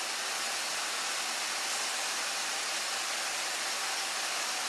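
A steady, even hiss of rushing-air background noise that holds the same level throughout, with no distinct events.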